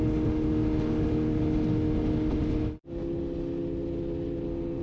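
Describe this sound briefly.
BMW S1000RR's inline-four engine running at a steady cruise over a constant rushing noise.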